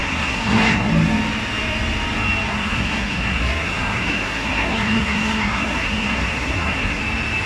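Steady drone of workshop machinery: a low hum with a thin high whine above it. A brief louder sound about half a second in.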